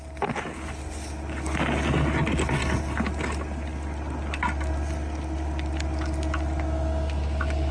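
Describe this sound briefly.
Sany SY50U mini excavator's diesel engine running steadily under load with a steady whine.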